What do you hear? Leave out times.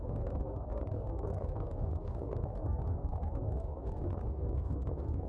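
Rocket roar from a SpaceX Falcon 9's first-stage engines during ascent, heard from about four miles away: a steady deep rumble with no sharp peaks.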